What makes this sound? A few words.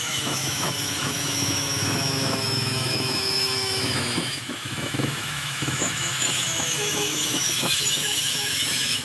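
paint scraper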